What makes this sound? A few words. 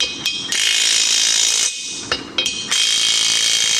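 impact wrench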